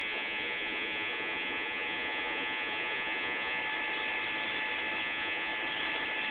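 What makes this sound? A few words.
trolling motor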